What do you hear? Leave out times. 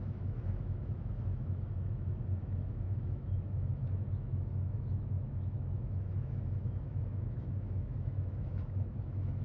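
Steady low drone of a multi-purpose offshore support vessel's engines as it moves across the harbour, under a haze of wind and water noise.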